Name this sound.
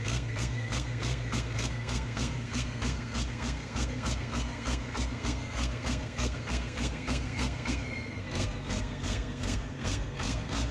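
diesel engine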